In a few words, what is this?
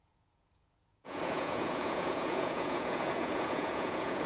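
blowtorch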